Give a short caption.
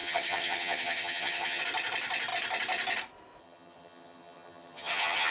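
Bowl gouge cutting a spinning winged pine blank on a wood lathe: a loud, dense hiss of shavings with rapid, even ticking as the tool strikes the spinning wings.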